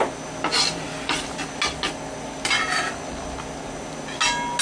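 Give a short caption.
Steel kitchen knife scraping and clicking along a whole striped jack and the wooden board beneath it, scraping off the scales. It comes as a run of short scrapes and clicks.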